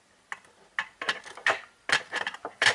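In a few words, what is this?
plastic handling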